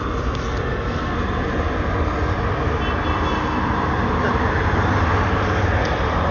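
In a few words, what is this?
engine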